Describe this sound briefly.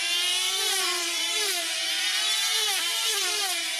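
Several F2C team-race control-line model aircraft flying together at full throttle, each with a small 2.5 cc diesel engine. Their high engine whines overlap and rise and fall over and over as the models sweep round the circle, with no let-up.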